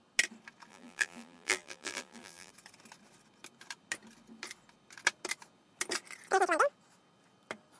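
Small brass gears, washers and other metal fishing-reel parts clinking as they are dropped one by one into a plastic tub, a string of sharp clicks. A brief rising squeak near the end is the loudest sound.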